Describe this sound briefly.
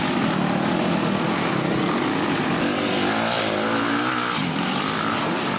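Several enduro dirt bike engines revving hard, their pitch rising and falling as the riders accelerate and shift.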